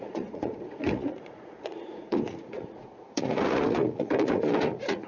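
Knocks and clunks as an aluminum boat's deck storage hatch is opened, then loud rattling and clattering of gear being rummaged through, about three seconds in and again near the end.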